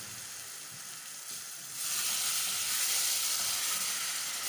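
Tomato, pepper and onion sauce frying in oil in a steel pot, sizzling; about two seconds in the sizzle grows sharply louder as a little water goes into the hot pan and steam rises.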